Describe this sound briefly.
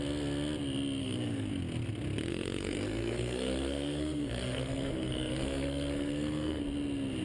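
Dirt bike engine heard from on board, revving up and easing off again and again.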